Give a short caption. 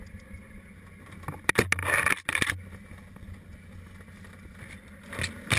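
Can-Am Renegade 800 ATV's V-twin engine pulling at low trail speed, the throttle opening and closing, with several brief loud knocks and scrapes along the way.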